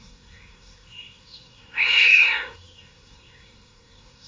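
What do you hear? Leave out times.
Domestic cat meowing very loudly, over and over.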